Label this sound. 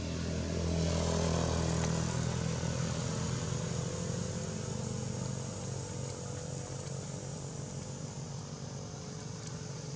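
vehicle engine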